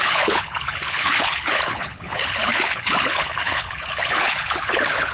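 Shallow muddy water splashing and sloshing in irregular bursts as a barefoot person wades through it.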